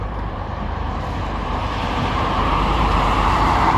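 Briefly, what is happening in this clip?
A vehicle passing by out of sight.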